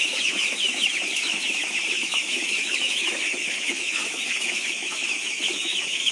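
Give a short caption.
A large flock of 15-day-old broiler chicks peeping all together in a dense, steady chorus, with a few brief knocks over it.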